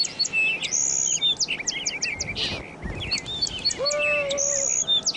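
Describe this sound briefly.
Songbirds chirping, many quick high calls and rapid repeated notes overlapping.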